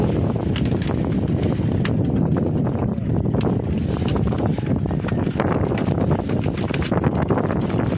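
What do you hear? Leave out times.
Wind buffeting the microphone in a steady rough rumble, with scattered light clicks and knocks throughout.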